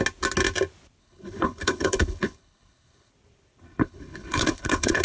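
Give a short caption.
Knife blade slicing down through packed kinetic sand, each cut a short crunchy crackle.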